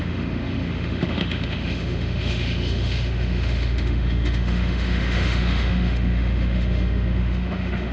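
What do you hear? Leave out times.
Heavy diesel machinery running with a steady low rumble.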